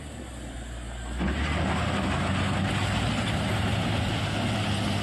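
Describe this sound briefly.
CAT 950 GC wheel loader's six-cylinder diesel engine revving up and easing off as it pushes and spreads basalt gravel, with a whine that rises and falls with engine speed.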